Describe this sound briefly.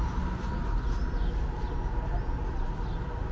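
Outdoor background: a steady low rumble with faint, short bird chirps scattered through.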